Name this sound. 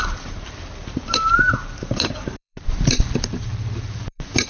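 knife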